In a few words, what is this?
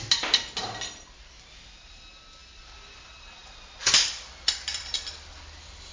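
airsoft gun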